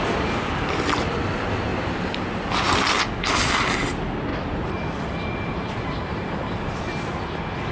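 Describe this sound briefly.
Street traffic noise.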